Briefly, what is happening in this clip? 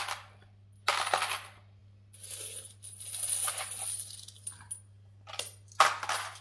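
Metal coins clinking and jingling in irregular bursts as a small child's hands scoop up and drop handfuls of them onto a pile of coins.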